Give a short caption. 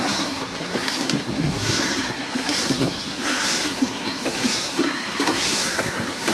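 Steam roller on the move at walking pace.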